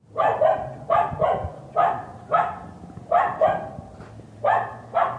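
A short growl, then a dog barking sharply and fairly high about eleven times, mostly in quick pairs, during play.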